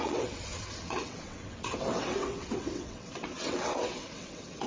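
Metal spoon stirring cracked-wheat lapsi through hot ghee in a metal pot, with a steady sizzle and a sharp clink of the spoon against the pot every second or so, as saffron milk is being mixed in.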